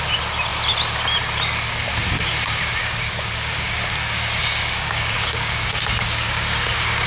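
Case MX100 tractor's diesel engine droning steadily at a distance while pulling a beet seeder, with a few sharp clicks and some faint high chirps about half a second in.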